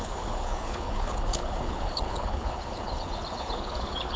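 Small birds chirping over a steady outdoor hiss and low rumble: a few single chirps, then a quick series of chirps from about three seconds in.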